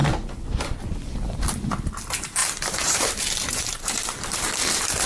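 Plastic shrink-wrap film crinkling and crackling as it is peeled by hand off a CD jewel case, a continuous run of quick crackles that gets busier in the second half.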